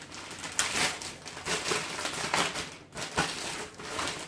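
Plastic packaging bags crinkling and rustling as they are handled, in irregular rustles that are loudest about a second in.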